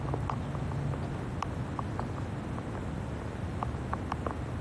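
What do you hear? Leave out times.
About a dozen light, sharp taps at irregular intervals over a steady hiss.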